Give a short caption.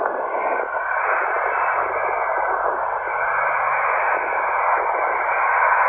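Jet airliner engines running as the aircraft moves along the runway: a steady rushing roar, heard thin and muffled, with the low end and the highs missing.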